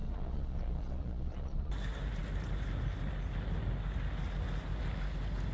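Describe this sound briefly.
Wind buffeting the microphone: a loud, steady low rumble.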